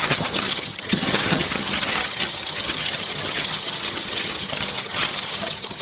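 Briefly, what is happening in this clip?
Continuous crinkling and crackling of tissue paper and clear plastic wrap being handled and pulled off a box while it is unpacked.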